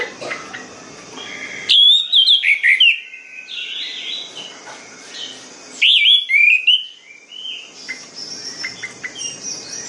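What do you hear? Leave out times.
Orange-headed thrush singing.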